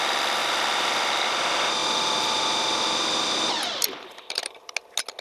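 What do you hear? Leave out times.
Metal lathe.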